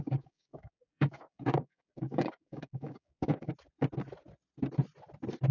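Vegetable pieces (kelek melon slices, peppers, carrots) dropped and packed by hand into a large plastic jug: quick, irregular knocks and thuds against the plastic and the pieces already inside, several a second, with a louder knock near the end.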